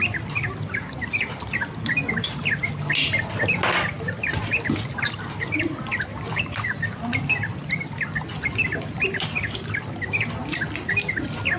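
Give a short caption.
Small birds chirping in quick, continuous repeats. A few sharp clicks stand out.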